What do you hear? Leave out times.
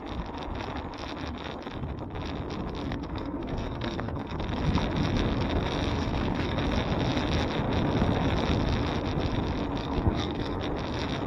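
Riding noise picked up by a bicycle's handlebar camera: steady wind on the microphone and tyre-on-road noise, with frequent small clicks and rattles from bumps in the pavement.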